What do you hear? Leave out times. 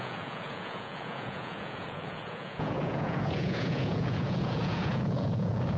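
Rushing noise of heavy breaking seas and wind.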